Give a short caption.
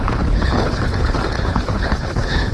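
Mountain bike descending a rough enduro trail: wind rushing over the microphone and tyres rolling over dirt and rocks, with many quick knocks and clatters from the bike over bumps.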